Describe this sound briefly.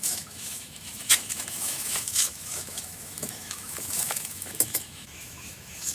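Hands crushing and crumbling dry, powdery gray molded chunks: irregular crisp crunches and crackles, with the rustle of loose grit falling into a plastic bucket of powder.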